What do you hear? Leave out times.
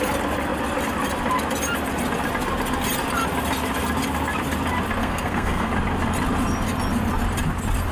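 Heavy diesel engines of a Shantui DH17C2 bulldozer and a Shacman dump truck running steadily under work, with a couple of short sharp knocks.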